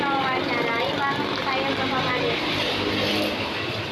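People talking, with a steady low hum underneath.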